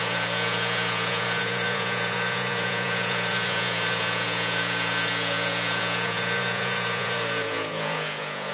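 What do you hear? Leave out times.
Delta bench grinder's motor running steadily while an engine valve is held against its spinning wire wheel, brushing carbon off the valve.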